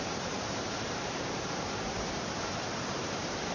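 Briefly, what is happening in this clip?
Continuous loud rushing roar of a foundry's magnesium wire treatment station for ductile iron, with three faint sharp knocks spread through it.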